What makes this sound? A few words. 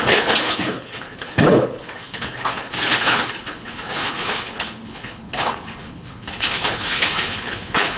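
door and paper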